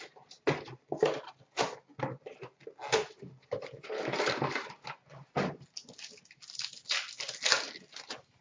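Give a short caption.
Hockey card box and foil card packs being handled and opened: a run of short crinkles, taps and rustles.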